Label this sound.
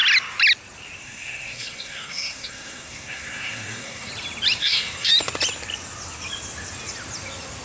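parrot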